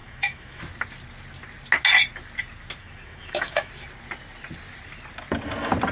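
Metal fork clinking and scraping against a glass bowl as shredded chicken is scraped out of it, with a few sharp clinks, the loudest about two seconds in. Near the end comes a short scrape.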